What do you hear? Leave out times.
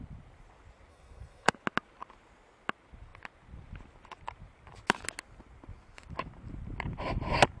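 Wind buffeting the microphone in uneven gusts.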